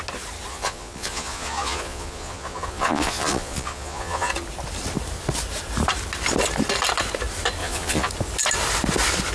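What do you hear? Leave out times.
Folding camp cot being taken down: its aluminium frame tubes and hinges click and knock repeatedly as it folds, with the fabric rustling, over a steady low rumble.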